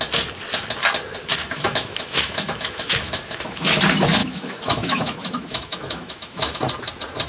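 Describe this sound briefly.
Knife chopping fresh green herbs on a wooden log chopping block: a run of quick, uneven knife strikes.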